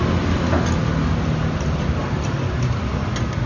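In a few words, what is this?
tongs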